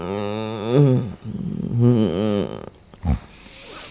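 A sleeping person snoring loudly: a long, wavering snore, then a second one about two seconds later. A short, low thump follows soon after.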